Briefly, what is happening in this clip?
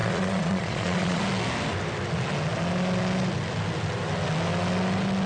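Several demolition derby pickup truck engines revving hard together, their pitches rising and falling over one another as the trucks accelerate and back off.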